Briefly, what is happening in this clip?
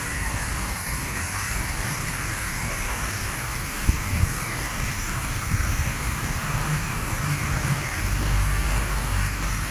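Shallow stream water running and trickling steadily over stones, with a few brief low thumps along the way.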